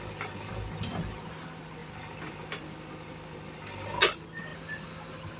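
JCB 3DX backhoe loader's diesel engine running steadily, with scattered light clicks and knocks from the arm and bucket as it swings back toward the pit. A sharper clank stands out about four seconds in.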